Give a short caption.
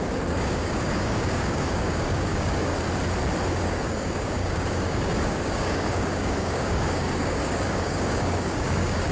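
Honda Rebel motorcycle engine running steadily at cruising speed, mixed with wind and road noise.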